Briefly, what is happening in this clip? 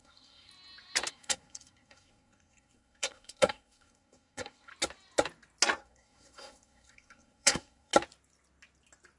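A blade chopping, splitting and shaving bamboo by hand: irregular sharp cracks and knocks.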